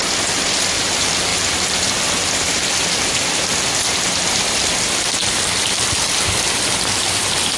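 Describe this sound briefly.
Heavy rain falling steadily on leaves and ground: an even hiss, with scattered close drops ticking now and then.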